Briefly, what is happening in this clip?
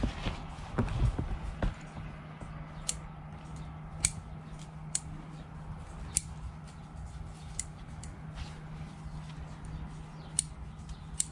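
Hand pruning shears snipping on Shine Muscat grapevines during shoot and cluster thinning: about eight sharp clicks at irregular intervals.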